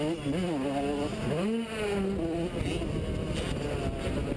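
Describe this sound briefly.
Yamaha YZ125 two-stroke motocross engine revving hard while racing. Its pitch climbs and drops again and again as the throttle is worked.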